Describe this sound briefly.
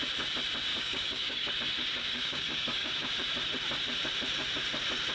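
Steam ploughing engine working hard, winding the balance plough in on its cable: fast, even exhaust beats under a loud, steady steam hiss.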